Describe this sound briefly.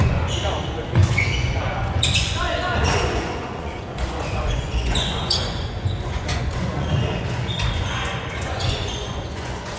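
Badminton rally: sharp racket strikes on the shuttlecock at irregular intervals, with footfalls on the wooden court and background voices, echoing in a large sports hall.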